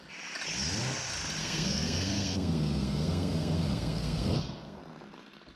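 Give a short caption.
Angle grinder with a cutting disc slicing into the steel can of an oil filter: a harsh cutting hiss over the motor, whose pitch sags and recovers as the disc bites.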